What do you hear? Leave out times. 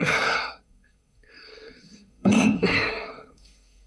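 A man's loud, harsh breathy vocal outbursts, four in all with silence between.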